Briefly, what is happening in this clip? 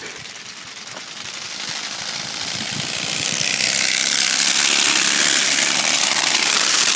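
Playing cards taped to a BMX bike flapping against the wheel spokes as it is ridden past.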